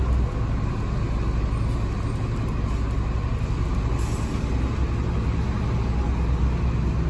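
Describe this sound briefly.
2007 Orion VII diesel transit bus idling with its steady low engine rumble.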